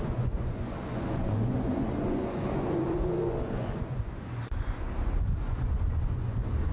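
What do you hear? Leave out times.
Steady road traffic: cars and other vehicles running past, a continuous engine and tyre rumble.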